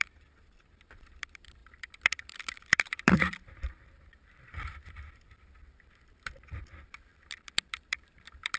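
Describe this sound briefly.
Ice axes striking and scraping on thin ice and granite.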